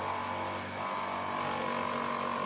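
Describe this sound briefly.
Corded jigsaw with a fairly fine-tooth blade cutting 8 mm multiwall polycarbonate sheet along its flutes, the motor running steadily under load.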